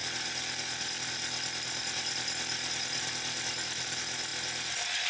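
Milwaukee rotary hammer drilling into a concrete foundation wall with a masonry bit, running steadily. About five seconds in, the heavy drilling sound stops and the motor's whine falls in pitch as it winds down.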